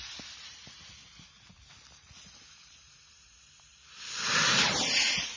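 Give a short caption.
A firework rocket launching.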